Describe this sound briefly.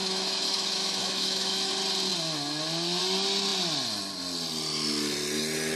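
Portable fire-fighting pump's petrol engine running at high speed.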